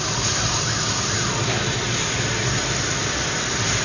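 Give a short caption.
Heavy downpour hissing steadily.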